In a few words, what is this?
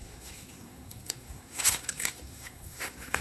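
knife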